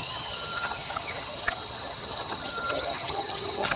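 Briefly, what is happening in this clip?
Forest ambience: a steady high-pitched insect chorus, with scattered short bird chirps and whistles over it.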